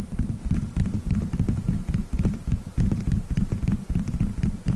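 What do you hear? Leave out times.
Fingertips rapidly scratching and rubbing over a gummy-bear microphone cover, picked up right at the mic as a dense, muffled stream of low thumps and taps.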